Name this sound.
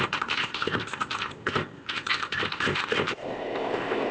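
computer keyboard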